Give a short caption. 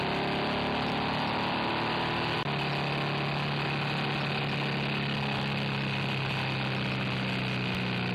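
BMW R1200RT's boxer twin engine running at road speed over a steady rush of wind and road noise, its note stepping up and down a few times as the rider works through the bends.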